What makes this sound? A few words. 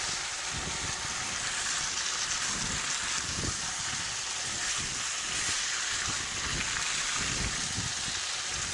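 frying food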